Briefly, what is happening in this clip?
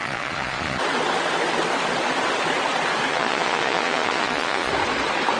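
Shallow rocky stream running over stones, a steady rushing babble. A few brief knocks stand out.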